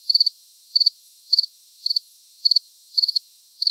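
A cricket chirping: short high chirps of two to four quick pulses each, a little under two a second. It cuts off abruptly near the end.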